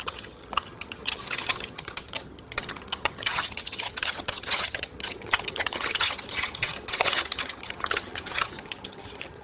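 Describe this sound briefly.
Plastic sweet packet (Rowntree's Randoms) crinkling and crackling steadily as fingers work it open, with many quick, irregular crackles.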